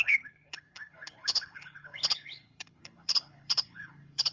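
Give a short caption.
White-rumped shama singing: a run of sharp ticking notes.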